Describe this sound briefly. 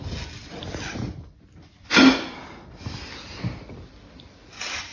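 A man blowing hard into a small glass bottle, a rushing breath noise that builds to its loudest stretch.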